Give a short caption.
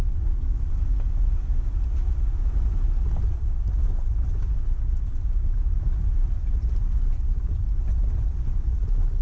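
A 4x4 vehicle driving slowly up a gravel trail: a steady low rumble of the engine and tyres on loose stone, with a faint engine hum above it.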